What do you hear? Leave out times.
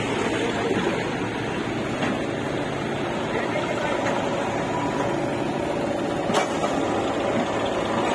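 Diesel engines of farm tractors and a backhoe loader running steadily.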